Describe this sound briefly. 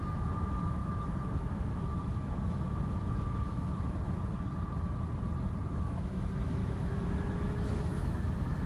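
Kia Stinger GT's twin-turbo V6 with Injen intakes cruising at highway speed, heard from inside the cabin as a steady loud rumble of engine and road noise.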